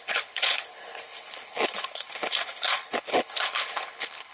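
Plastic CD jewel case being handled: a scattering of light clicks and rattles, with one sharper snap about two and a half seconds in.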